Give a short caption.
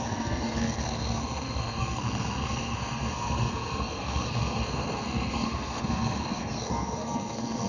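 Homemade pulse motor running steadily on the bench: a continuous mechanical whir with a steady hum and a higher whine.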